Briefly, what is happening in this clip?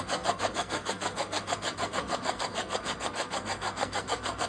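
Electric chaff cutter running steadily, its flywheel blades chopping fodder stalks as they are fed in, in a fast, even chopping rhythm over the motor's hum.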